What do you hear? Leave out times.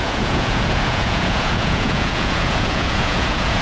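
A two-tiered waterfall pouring steadily: a dense, even rush of falling water.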